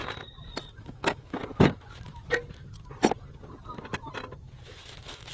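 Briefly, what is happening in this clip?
A metal frying pan clatters and knocks as it is set on a portable gas stove and the stove is handled.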